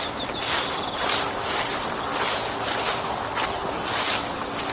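Footsteps swishing through tall meadow grass, about three steps every two seconds, over a steady high-pitched insect trill.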